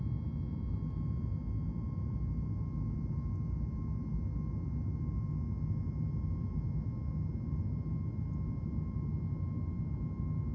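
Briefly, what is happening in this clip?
Boeing 737 MAX 8 climbing after take-off, heard inside the cabin beside the wing: the CFM LEAP-1B turbofan's steady deep rumble with a thin steady whine over it.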